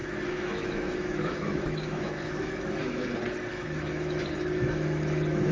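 Aquarium filter running: steady water noise over a low, even motor hum.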